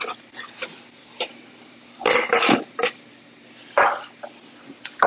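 Kitchen handling sounds of a spoon and glass spice jars: a few light clicks, then several louder knocks and clinks against the bowl and the wooden cutting board in the middle of the stretch.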